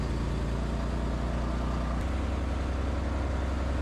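Tiller-steered outboard motor running steadily as a small boat travels under way, with wind and water noise. The engine note shifts about two seconds in.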